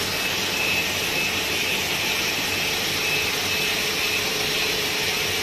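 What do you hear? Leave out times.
Self-cleaning multi-ring screw press running while dewatering sludge: a steady mechanical hum with a few faint steady tones.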